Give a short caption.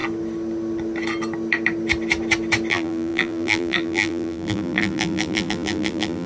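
Chef's knife finely chopping green chili peppers on a wooden cutting board.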